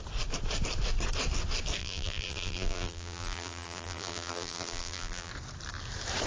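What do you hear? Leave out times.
Handsaw cutting through a banana plant's fibrous, watery pseudostem close to the ground, in rapid back-and-forth rasping strokes.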